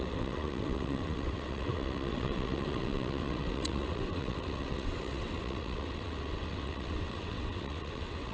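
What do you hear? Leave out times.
Small, low waves washing onto a calm beach: a steady soft rush.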